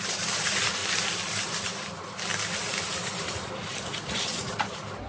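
Aluminium foil crinkling and rustling as it is peeled off a whole roast chicken by hand, a dense crackle that dies down near the end.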